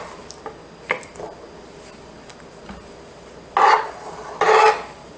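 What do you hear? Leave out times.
Metal spoon scraping cookware while scooping cream sauce.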